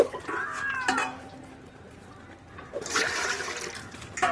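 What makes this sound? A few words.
water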